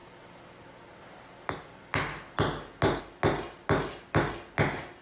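A steel lathe drive centre is hammered into the end grain of a log: eight sharp, briefly ringing strikes at about two a second, the first one lighter.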